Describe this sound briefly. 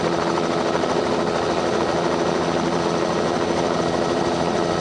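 Helicopter running.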